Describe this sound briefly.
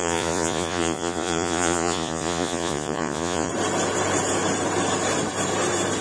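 Truck-mounted borewell drilling rig running steadily as it drills, with dust and cuttings blowing out of the bore hole.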